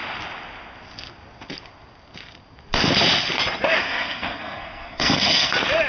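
Two rifle shots about two seconds apart, each followed by a long rolling echo. A fainter sharp crack comes about half a second after each shot.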